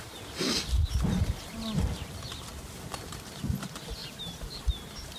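A horse making snorting and low vocal sounds, with a few dull thuds and faint bird chirps near the end.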